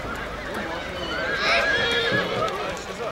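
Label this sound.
horse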